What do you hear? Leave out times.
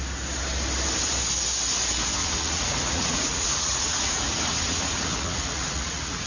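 Traffic on a wet road.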